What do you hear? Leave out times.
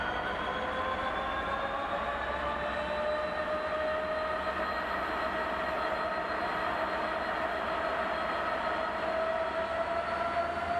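Class 66 diesel-electric freight locomotive with its EMD two-stroke twelve-cylinder engine running past slowly, a steady whine over the engine drone growing louder as it comes alongside.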